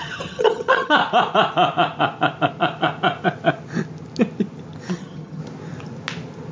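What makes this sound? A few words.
laughter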